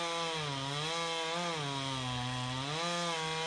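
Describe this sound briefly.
Chainsaw cutting into a pine trunk, its engine pitch dipping repeatedly as the chain bites and recovering as the load eases.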